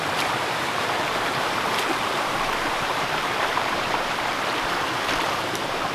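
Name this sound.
creek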